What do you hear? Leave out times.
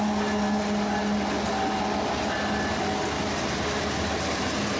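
Ferromex diesel freight locomotives passing close by, with a steady engine hum and a high, pulsing tone over the rumble.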